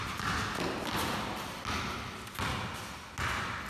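A basketball being dribbled on a concrete floor, bouncing about six times at a steady pace, each bounce echoing in the large hall.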